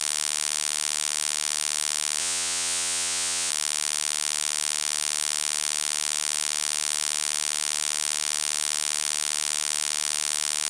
18525Hz-Square
18525Hz, square, squareWave, wave